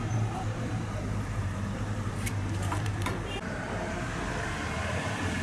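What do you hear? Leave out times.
Street traffic noise.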